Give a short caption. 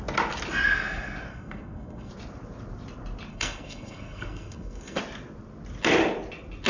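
Hammer blows on a screwdriver or punch held against a cast-iron Chevy 283 V8 block. A clank and a single strike come first.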